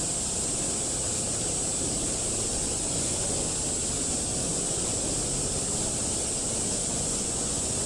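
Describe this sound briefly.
Loud, steady hissing noise like static.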